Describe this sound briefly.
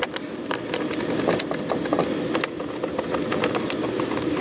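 Screws being turned by hand with a screwdriver into a Pelican 1650 case's plastic wheel housing: irregular small clicks and taps of the tool and hardware.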